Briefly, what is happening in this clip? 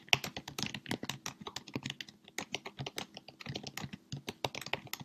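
Typing on a laptop keyboard.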